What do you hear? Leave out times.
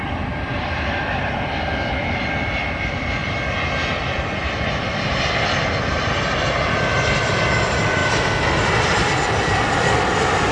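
Jet engines of airliners on final approach passing low overhead: a steady, loud jet noise with a high whine.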